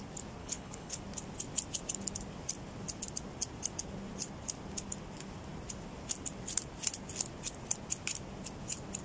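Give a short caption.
Grooming scissors snipping through a dog's fur: faint, quick, irregular clicks of the blades closing, sometimes in short runs.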